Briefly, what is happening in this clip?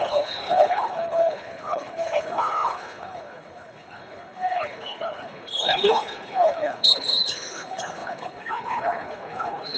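Wrestling arena ambience: scattered, unintelligible shouting from coaches and spectators, with repeated short, high-pitched whistle-like tones and occasional thuds from bodies hitting the mat.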